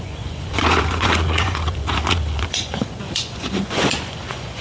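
Rustling of clothing and a canvas backpack being handled, followed by three sharp clicks about two-thirds of a second apart.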